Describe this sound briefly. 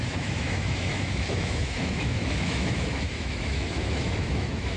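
Hydraulic brush-cleaning machine working inside an open gondola railcar, its rotating brushes scrubbing residue off the steel floor.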